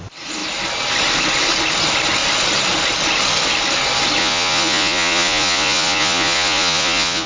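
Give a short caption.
Creality FDM 3D printer running.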